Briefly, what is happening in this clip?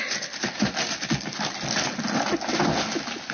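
Wrapping paper crinkling and tearing as a present is unwrapped.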